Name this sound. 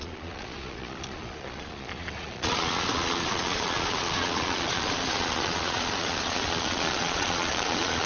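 waterfall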